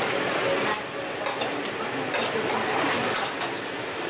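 King crab legs sizzling as they fry in a skillet, with a steady hiss. A metal spoon clinks against the pan and shells about six times as the pieces are turned.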